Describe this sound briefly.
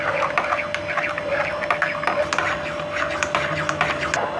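Frothed milk being poured from a small metal pitcher into a ceramic mug, with scattered small ticks and clicks over a faint steady hum.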